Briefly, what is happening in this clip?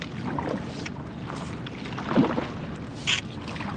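Stand-up paddle board being paddled across calm water: paddle strokes and water lapping at the board, with wind buffeting the microphone.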